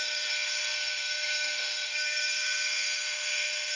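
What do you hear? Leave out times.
Argon TIG welding arc on an aluminium cylinder head, welding a crack between the valve seats: a steady buzzing hiss with a constant high tone.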